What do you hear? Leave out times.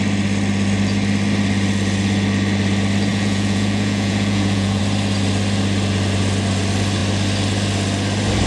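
John Deere tractor's diesel engine running steadily under load while pulling a five-furrow reversible plough through the soil.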